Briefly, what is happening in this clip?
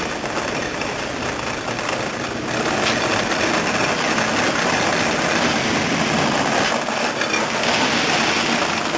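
1/6-scale radio-controlled Marder III Ausf M model tank driving on concrete, its electric drive motors and tracks running. The sound drops as the tank moves away.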